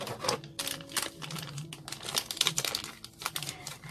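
Thin plastic packaging on a boxed figure crinkling as it is handled, a run of quick irregular crackles.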